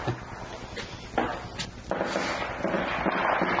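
Footsteps and phone-handling noise: a few knocks in the first two seconds, then a steady rustle from about two seconds in.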